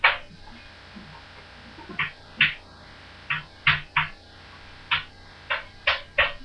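Chalk writing on a blackboard: short scratching strokes and taps, in small groups of two to four with pauses between.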